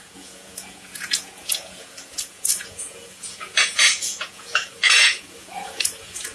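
A utensil clicking and knocking against the metal Instant Pot insert as chopped garlic is dropped in. The taps are scattered, and the two loudest come about four and five seconds in, the second ringing briefly.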